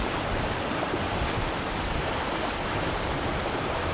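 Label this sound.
creek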